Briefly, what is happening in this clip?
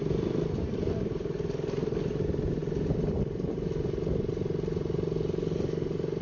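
A two-wheeler's engine running steadily while riding through city traffic, with a couple of brief dips in level.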